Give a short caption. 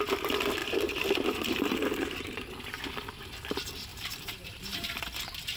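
Live crabs and wet water weeds being handled.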